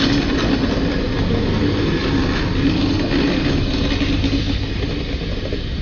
kautenbach, station, train passing by
At the terminal station. A train passing by. The harsh sounds of the railroad track and the trains wheels.
Kautenbach, Bahnhof, Zug fährt vorbei
Am Bahnhof. Ein Zug fährt vorbei. Das harte Geräusch der Schienen und die Signalpfeife des Zuges.
Kautenbach, gare, train traversant
À la gare. Un train passe. Le dur bruit des rails et le klaxon du train.
Project - Klangraum Our - topographic field recordings, sound objects and social ambiences
Kautenbach, Luxembourg